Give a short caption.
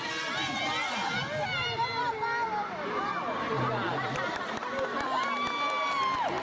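A crowd of young children shouting and cheering in a school gym, many high voices overlapping.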